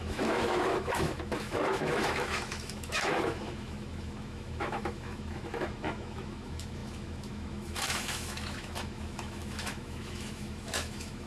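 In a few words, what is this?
balloon pump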